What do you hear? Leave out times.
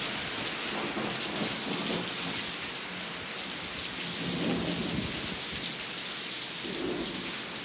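Steady rain falling during a thunderstorm.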